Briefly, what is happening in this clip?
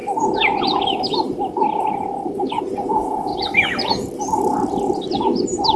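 Wild birds chirping and calling in short, varied bursts, over a continuous, evenly pulsing low chorus of repeated notes.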